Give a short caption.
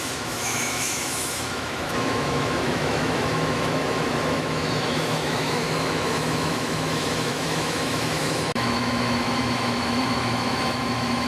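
Stelron rotary assembly dial machine running on its electric gear motor and cam-driven RD-3 index drive: a steady mechanical hum with several steady whining tones.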